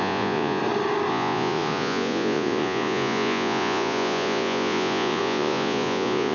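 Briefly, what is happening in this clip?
Several V8 Thunder Stock cars racing on a dirt oval, their engines running loud and steady with overlapping engine notes throughout.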